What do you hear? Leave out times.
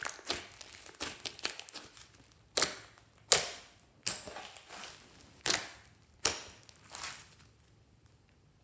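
Thick pink slime studded with small beads being kneaded and poked by hand: a string of sharp, sticky pops as air pockets burst, with stretches of denser crackling in between.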